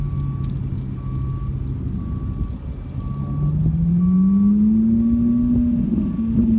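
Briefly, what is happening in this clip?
Ferrari 458 Italia's V8 engine: the note falls and holds low.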